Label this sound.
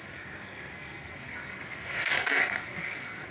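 PVC panels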